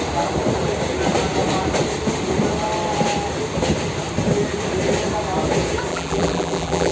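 Passenger train running at speed, heard from on board: a steady noise of wheels on the rails with clatter from the track.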